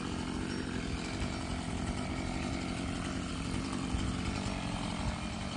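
A chainsaw running at a steady pitch.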